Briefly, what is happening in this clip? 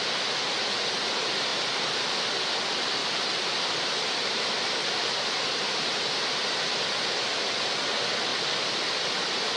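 Water of a wide, low waterfall spilling over stepped rock ledges into a pool: a steady, even rushing hiss.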